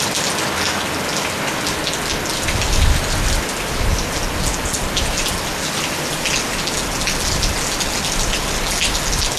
Rúa Cansadoura, Nigrán, Pontevedra, Spain - Elsa storm
heavy rain and thunderstorm by Elsa
22 December 2019, 01:38